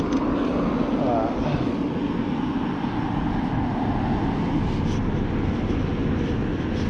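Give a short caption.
Steady wind rush on the microphone from a bicycle riding along a road, with motor traffic passing.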